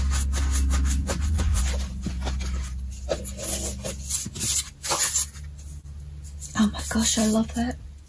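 Hands handling and smoothing layered paper and fabric on a cutting mat: a run of quick rustles, scratches and light taps. There is a steady low hum underneath that fades out near the end, and a short murmured vocal sound about six and a half seconds in.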